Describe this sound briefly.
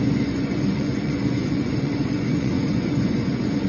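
Ninja Max XL basket air fryer running: its fan blowing with a steady whir and a constant low hum.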